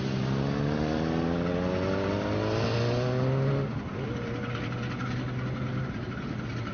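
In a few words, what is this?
diesel locomotive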